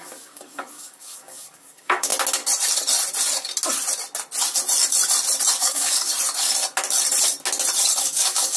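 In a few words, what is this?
trowel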